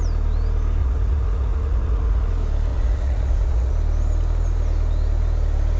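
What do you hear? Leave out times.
Suzuki Hayabusa's inline-four engine running at a steady cruise while riding a dirt road, under a steady low rumble.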